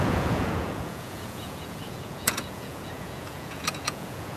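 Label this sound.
rooftop tent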